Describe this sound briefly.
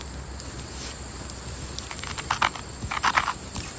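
Wheat grains being ground by hand on a rough granite grinding stone.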